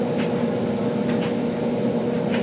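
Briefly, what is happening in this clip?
A steady low mechanical hum with a faint high hiss, unchanging throughout, and a few scattered faint ticks.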